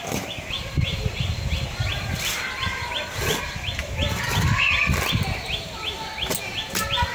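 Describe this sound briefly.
Birds chirping and calling.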